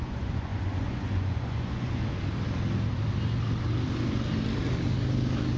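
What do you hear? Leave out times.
Steady rushing noise with a low steady hum: road traffic and wind on the microphone while moving along a bike lane beside a line of cars.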